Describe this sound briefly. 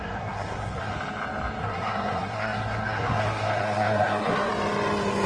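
Radio-controlled aerobatic model airplane flying overhead, its motor and propeller droning with pitch gliding up and down through manoeuvres.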